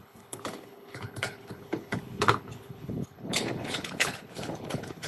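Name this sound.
metal roofing tool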